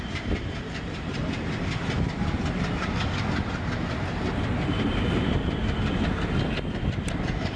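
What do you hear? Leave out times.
Passenger coaches rolling past with wheels clattering over rail joints as the train pulls away.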